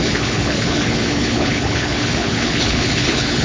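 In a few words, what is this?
machine hum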